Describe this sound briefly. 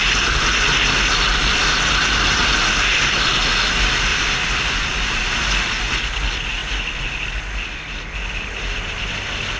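Riding noise on a Vespa 250 GTS scooter at speed: wind rushing over the microphone above a steady low rumble from the scooter and road.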